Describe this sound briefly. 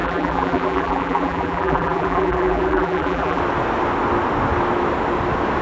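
Airbus A350-1000's Rolls-Royce Trent XWB engines on final approach with the gear down: a steady jet hum with a faint whine, growing a little louder as the airliner nears.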